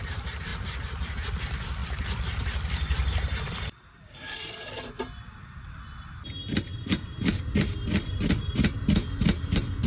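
Water pouring in a steady stream from a hand-pump dispenser on a water jug into a steel pot of rice. It stops suddenly about three and a half seconds in. Later, a knife chops onions on a steel plate, about three chops a second.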